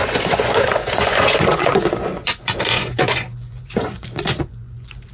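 Metal costume jewelry clinking and jangling as pieces are handled and sorted. After about two seconds of rattling come several separate sharp clicks as pieces are set down.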